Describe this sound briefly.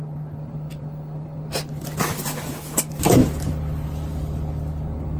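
Cardboard shipping box being handled, with scattered rustles and knocks over a steady low hum.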